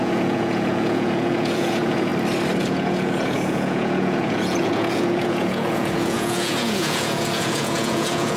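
John Deere 2305 compact tractor's three-cylinder diesel engine running steadily while dragging old appliances, with a brief dip in pitch about six seconds in.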